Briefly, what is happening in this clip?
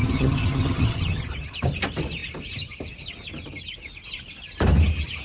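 A Suzuki mini truck's engine running and revving in three swells as it reverses slowly.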